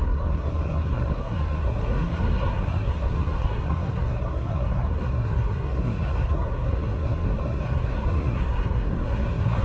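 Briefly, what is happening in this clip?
Steady engine and road drone heard from inside a Volvo semi-truck's cab at highway speed. A deep rumble dominates, with a faint steady whine above it.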